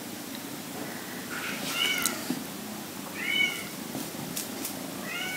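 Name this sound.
kitten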